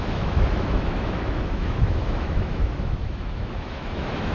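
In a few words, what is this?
ocean waves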